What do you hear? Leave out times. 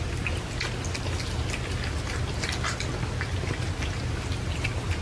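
Several cats eating canned tuna cat food from plates: faint, irregular wet smacking and chewing clicks over a low steady hum.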